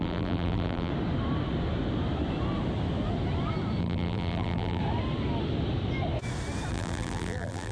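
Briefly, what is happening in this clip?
Loud, steady rush of a waterfall at Niagara, Bridal Veil Falls, pouring down close by.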